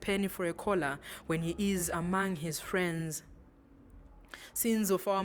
Linda Gabriel, “Sins of our Mothers…”
...for these recordings, we decided to move to the large backyard office at Book Cafe. Evenings performances picked up by then and Isobel's small accountant office a little too rich of ambience ....
some were broadcast in Petronella’s “Soul Tuesday” Joy FM Lusaka on 5 Dec 2012: